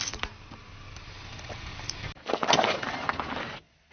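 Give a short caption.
A car tyre rolling over and crushing one object after another: plastic food packaging, a small plastic toy and plastic cups full of candy-coated chocolates cracking, crunching and bursting under the tread, with tyre noise on the road beneath. The sound changes abruptly several times as one crush cuts to the next.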